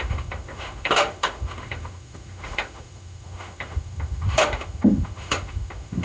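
Metal clinks and taps of a grille bracket and a hand tool being fitted and fastened at a pickup's front end, irregular, with two louder clanks about one and four and a half seconds in.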